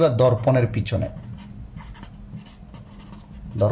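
Pen writing on paper in short scratching strokes, with a man talking over the first second and again just before the end.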